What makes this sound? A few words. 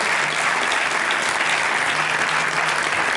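applause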